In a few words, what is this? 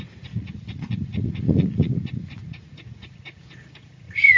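dog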